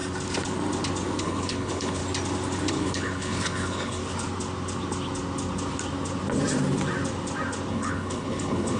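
Hummingbirds around a feeder: a scatter of short, dry ticking chip notes and some raspy calls over a low steady hum, with one sharp, loud click about six and a half seconds in.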